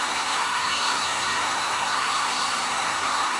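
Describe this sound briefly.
Harbor Freight electric heat gun running steadily, its fan blowing hot air with an even rushing noise and a low motor hum, drying acrylic paint.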